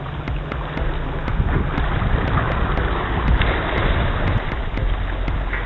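Small waves washing against shoreline rocks, with wind rumbling on the microphone: a steady, even noise.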